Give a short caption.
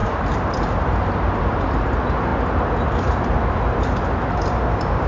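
Steady outdoor background noise with short, faint high-pitched sounds scattered throughout.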